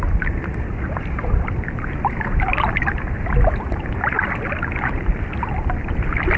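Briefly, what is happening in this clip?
Water lapping and sloshing against a small boat on a mangrove river.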